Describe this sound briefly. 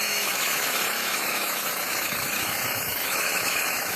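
Small electric motor of a miniature model paddy thresher running steadily, spinning the threshing drum through rubber-band belts, with rice stalks held against the spinning drum.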